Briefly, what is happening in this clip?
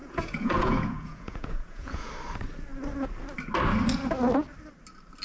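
Flies buzzing close to the microphone, broken by several short bursts of rustling noise.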